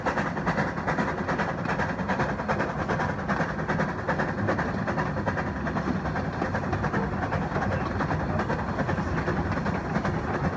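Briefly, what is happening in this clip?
1901 NA class 2-6-2 narrow-gauge steam tank locomotive running under steam, heard from close behind it, with the carriages' wheels clattering over the track.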